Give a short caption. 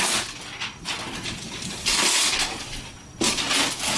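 Christmas wrapping paper being torn off a large gift box and crumpled, in a string of irregular rips and crinkles with short pauses between them.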